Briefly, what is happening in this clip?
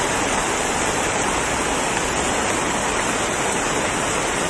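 Steady, even rushing of water.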